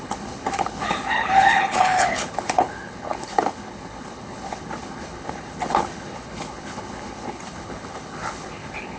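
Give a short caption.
Sharp clicks and knocks as kittens move about in a wire cage.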